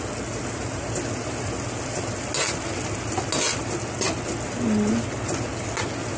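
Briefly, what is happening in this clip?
Pork in shrimp-paste sauce sizzling steadily in a metal wok, while a metal spoon stirs it and clinks sharply against the pan at irregular moments.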